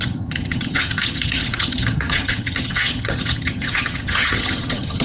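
Plastic candy-bar wrapper being torn and peeled open by hand, crinkling with irregular sharp crackles, busiest about four seconds in.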